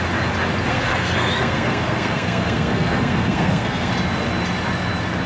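Union Pacific passenger cars rolling past on the rails: a steady noise of steel wheels on track, easing slightly as the last car goes by near the end.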